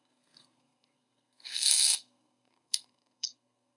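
Crafting handling noise from a squeeze bottle of white school glue and a painted paper bag: a short rustle that swells and fades about halfway through, then two light clicks a half second apart.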